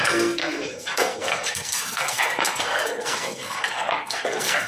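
Backgammon checkers clicking and clacking on the board and against each other as they are moved in quick succession, many small sharp knocks.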